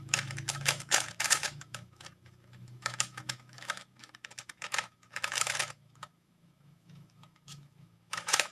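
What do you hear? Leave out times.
Plastic 3x3 Rubik's cube being turned by hand.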